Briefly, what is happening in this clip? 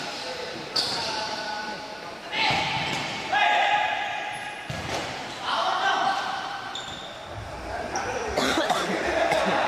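Futsal ball being kicked and bouncing on an indoor court, with players' shouts echoing in a large hall.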